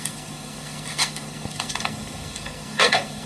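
Light clicks and scrapes of hands handling a 3D-printed plastic model locomotive chassis and its small parts, then a sharp double knock about two and a half seconds in as the chassis is set down on the wooden table.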